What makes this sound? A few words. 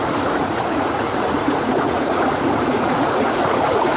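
stream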